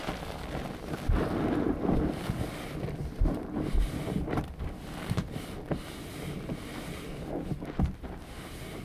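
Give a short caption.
Wet sponges squeezed by hand in a basin of soapy laundry-detergent water.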